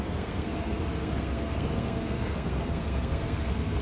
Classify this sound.
Soundscapes > Urban